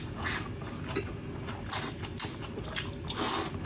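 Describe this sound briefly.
Close-up eating sounds of a person biting, sucking and chewing soft, sauce-soaked food: wet smacks and slurps in irregular bursts.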